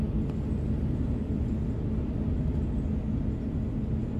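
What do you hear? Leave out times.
A small village bus under way, heard from inside the cabin: steady engine drone and road rumble.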